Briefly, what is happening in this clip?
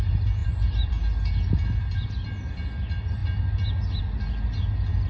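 Freight train of tank cars and covered hoppers rolling past, wheels clicking over rail joints.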